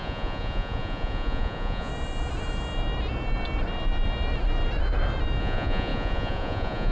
金獅步道, Hukou Township, Hsinchu County - Near high-speed railroads
Near high-speed railroads, traffic sound, birds, Suona